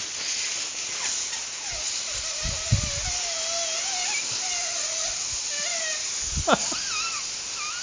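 Compressed air hissing steadily from the nozzle of a workshop air line.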